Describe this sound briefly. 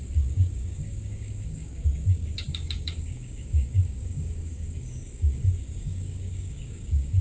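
Insects droning steadily at a high pitch.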